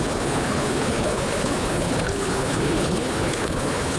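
LEGO Technic Great Ball Contraption modules running: a steady crackling clatter of small plastic balls and gears being moved through the mechanisms, with a few sharper clicks.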